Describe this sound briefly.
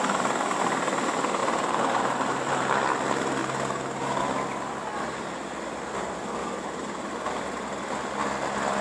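Helicopter taking off and climbing away, its rotor and engine running steadily.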